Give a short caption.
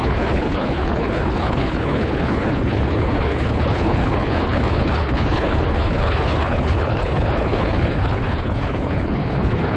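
Motorcycle riding at speed in fifth and sixth gear: a steady engine drone under heavy wind rush on the microphone.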